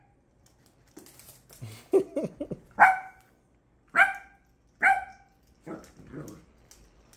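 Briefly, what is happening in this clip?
Italian Greyhound barking at a motorized rolling ball toy.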